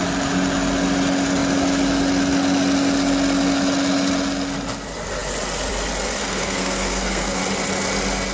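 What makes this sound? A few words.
cutting machine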